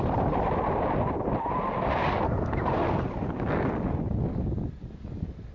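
Wind buffeting the microphone, a loud gusty rumble with no pitch to it that dies down about four and a half seconds in.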